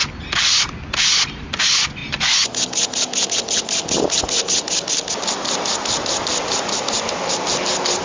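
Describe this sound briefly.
Nickel sheet being hand-sanded with P400 sandpaper wrapped around a cork block: about six long, slow strokes.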